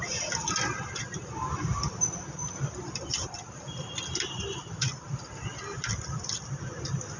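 Irregular metallic clicks and scrapes of steel pliers twisting binding wire around a bamboo pole, over a steady low rumble of wind on the microphone.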